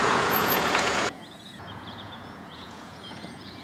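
A steady rushing noise cuts off suddenly about a second in, leaving faint outdoor background with a few faint bird chirps.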